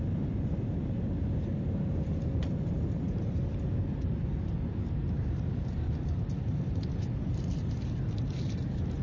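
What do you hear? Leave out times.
Loud, steady rumble of an Airbus A320's jet engines and rushing air, heard from inside the passenger cabin during the climb after takeoff.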